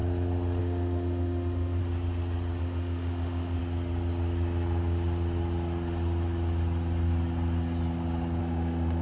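A motor running steadily, a low hum holding one pitch.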